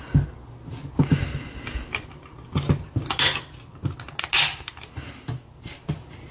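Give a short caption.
Plastic parts of a Bambu Lab A1 extruder toolhead being handled and clipped back together, giving scattered small clicks and taps.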